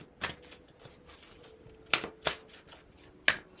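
A deck of oracle cards being shuffled by hand: faint, scattered card snaps and slides, the loudest about three and a half seconds in.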